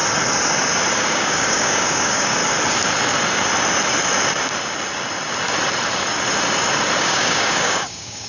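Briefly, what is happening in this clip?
Handheld gas torch flame running with a steady hiss, heating a beaker of bromine and sulfur to start the reaction.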